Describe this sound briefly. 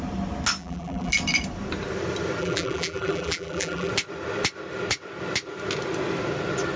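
Hand hammer striking a small piece of hot steel on a steel anvil block, forging a tiny ball-peen hammer head. The blows come in irregular runs with short pauses between, some quick and light, others hard and sharp.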